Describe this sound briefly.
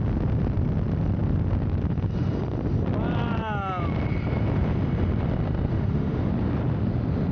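Zip line ride at speed: a steady loud rush of wind on the microphone over the rumble of the trolley running along the steel cable. Several short rising-and-falling whoops from the rider break through it.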